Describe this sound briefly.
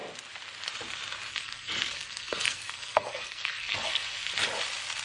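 Fried rice with egg sizzling in a wok while a wooden spatula stirs and scrapes it, with many short scraping strokes.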